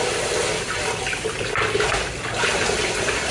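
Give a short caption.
Dishes being washed in a stainless steel kitchen sink: water splashing and running from the tap, with sponge scrubbing and now and then a sharp knock of the frying pan or plastic bowl against the sink.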